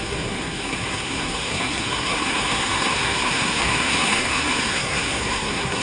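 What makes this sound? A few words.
river water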